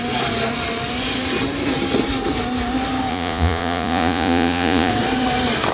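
Electric drive motor and gearbox of a scale RC cargo truck whining steadily as it drives with a load, with a slight waver in pitch, then cutting out near the end.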